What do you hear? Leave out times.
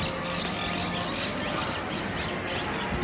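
Small birds chirping in quick repeated twitters, over a steady outdoor background with faint distant voices.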